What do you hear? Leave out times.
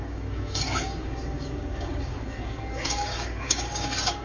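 A utensil scraping and clinking faintly against a stainless steel mixing bowl several times, some clinks with a short metallic ring, as the topping is scraped out of the bowl onto cake batter, over a low steady hum.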